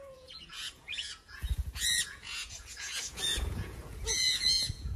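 Parrots squawking: several short, harsh calls from about one and a half seconds in, over a low rumble.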